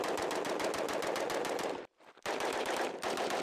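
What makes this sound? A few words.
rifle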